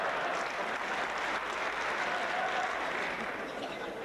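A large audience applauding in a hall, the clapping easing off slightly near the end.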